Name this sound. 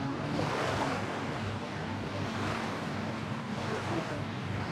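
waves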